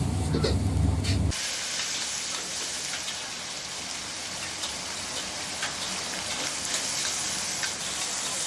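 Noodles stir-frying in a hot wok over a gas burner: a steady sizzling hiss with scattered clicks and scrapes of the metal spatula against the wok. It opens with a low gas-burner rumble that cuts off about one and a half seconds in.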